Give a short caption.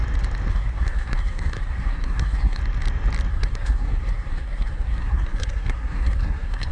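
BMW K1100LT motorcycle riding at highway speed: a steady low wind rumble on the microphone over the bike's inline-four engine and road noise.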